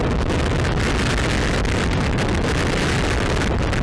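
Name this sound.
wind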